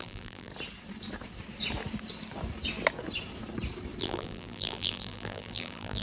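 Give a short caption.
Small birds chirping repeatedly, faint, with occasional quiet footsteps on stone paving.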